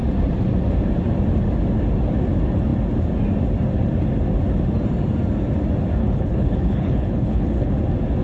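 Steady low rumble inside an Airbus A321 cabin while the jet rolls on the ground after landing: engine noise mixed with the wheels running over the pavement.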